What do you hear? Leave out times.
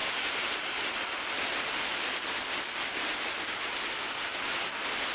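Oxy-acetylene welding torch, its acetylene from a carbide generator, burning with a steady loud hiss as the flame heats an aluminium crankcase for a weld repair.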